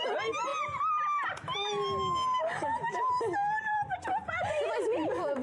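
Excited voices shouting and squealing, with several long drawn-out cries overlapping one another.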